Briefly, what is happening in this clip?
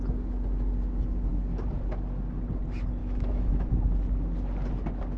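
Boat engine running steadily with a constant low drone.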